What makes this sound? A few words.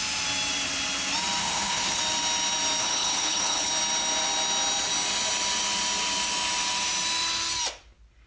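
cordless drill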